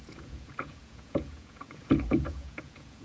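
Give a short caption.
Small waves splashing and knocking against a plastic kayak hull, with wind rumbling on the microphone.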